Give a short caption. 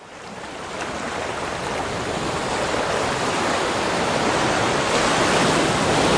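Sea surf.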